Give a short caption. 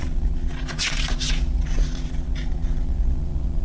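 Paper pages of a CD booklet being turned and handled, heard as a few brief rustles and flicks scattered through.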